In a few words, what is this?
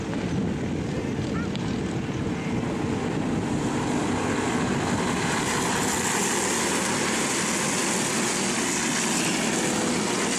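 kart engine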